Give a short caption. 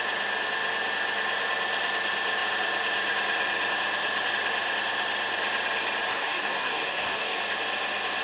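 WMW Heckert BS 40 pillar drill running, with a steady mechanical hum and a high, even whine.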